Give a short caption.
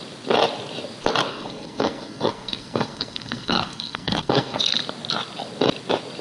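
Raw carrot crunched and chewed close to the microphone.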